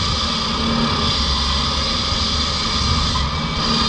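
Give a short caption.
Engine-driven walk-behind flat saw running steadily while its water-cooled diamond blade cuts through asphalt, a constant engine drone mixed with the blade's grinding hiss.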